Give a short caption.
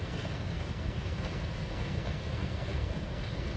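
A freight train's cars rolling past close by: a steady loud rumble of steel wheels on rail, with clicking as the wheels cross rail joints.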